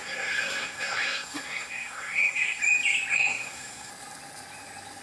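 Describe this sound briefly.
Birds calling.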